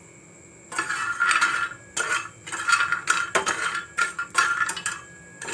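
A spatula scraping and knocking around a non-stick frying pan as dried urad dal badis are stirred. The strokes start about a second in and come roughly every half second, each with a slight metallic ring.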